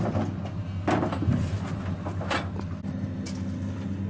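Wire cage traps clanking and knocking as they are handled off a jeep's load bed onto gravel, with the loudest knock about a second in and a few lighter ones after. A steady engine hum runs underneath.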